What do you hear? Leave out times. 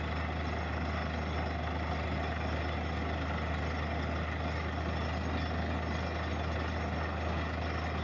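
Truck-mounted borewell drilling rig running steadily while drilling, its engine and drill working without a break.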